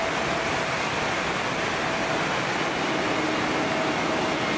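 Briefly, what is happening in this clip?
Heavy rain pouring down in a steady, dense hiss.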